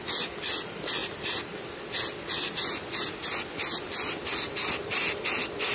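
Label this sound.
spray paint can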